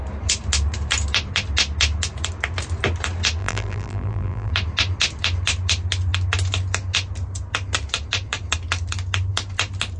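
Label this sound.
hammerstone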